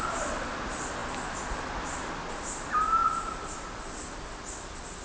night sonic scape with small owl, crickets, bats, cars
Trieste, Italy, 7 September 2013